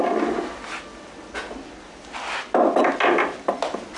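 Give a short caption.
Small objects handled on a wooden wall shelf.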